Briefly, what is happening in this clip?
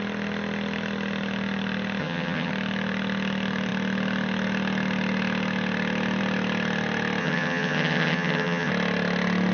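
Modified garden tractor engine running hard under load while pulling a weight-transfer sled down the track, holding a fairly steady pitch and growing steadily louder as it comes closer.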